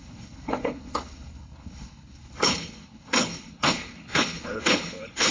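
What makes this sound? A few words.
sawmill log dog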